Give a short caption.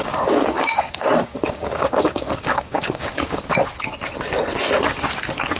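Close-miked eating sounds: steady small wet clicks and smacks of chewing, with a few longer slurps of sticky rice noodles and crisp bites into fried food.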